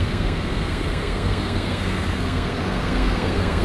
Xida Rd., East Dist., Hsinchu City - Traffic Sound
Below is the traffic underground channel, Traffic Sound